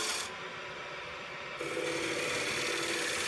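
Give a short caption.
Turning tool cutting a spinning wooden bowl on a wood lathe: a steady hiss of shavings peeling off the wood.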